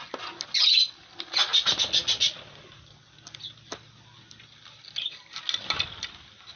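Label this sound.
lovebird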